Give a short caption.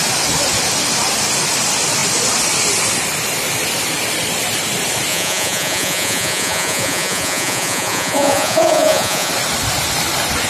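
Steady rushing of a waterfall cascading down a rock face into a pool.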